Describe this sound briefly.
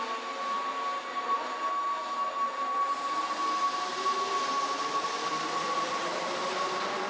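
Pre-VVVF Keihan electric train pulling away, its traction motor and gear whine rising slowly and steadily in pitch as it picks up speed. A steady high tone is heard early on and fades out.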